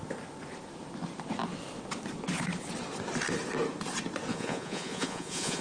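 Cardboard retail box being opened with a Leatherman multi-tool: faint scrapes and clicks of the blade and cardboard, starting about one and a half seconds in, then a soft brushing as the lid is lifted off.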